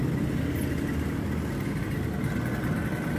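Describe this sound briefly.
Heavy diesel dump trucks running past in road traffic, with vehicle horns sounding.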